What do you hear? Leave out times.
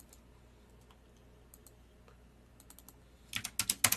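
Shrink-wrapped cardboard hobby boxes being handled, shifted and set down on a table: scattered light taps and knocks.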